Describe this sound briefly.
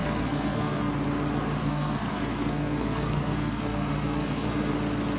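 Toro TimeMaster walk-behind mower's single-cylinder Briggs & Stratton engine running steadily at an even speed while mowing grass.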